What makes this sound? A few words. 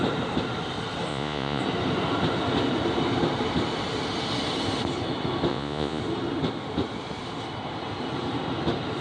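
electric train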